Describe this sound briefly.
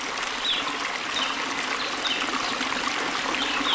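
Running water from a small stream or waterfall: a steady, even splashing and trickling rush.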